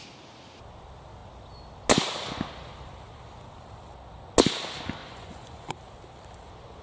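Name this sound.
rifle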